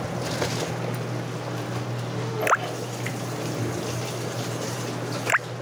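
Beef stock boiling in a pot, with two sharp liquid plops, about two and a half and five seconds in, as spoonfuls of washed rice are dropped into it.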